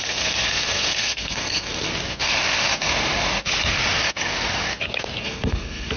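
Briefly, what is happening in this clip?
Green chilies, garlic and pork ribs sizzling in hot oil in a wok, in several short stretches that start and stop abruptly.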